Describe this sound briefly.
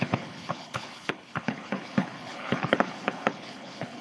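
Aerial fireworks shells bursting.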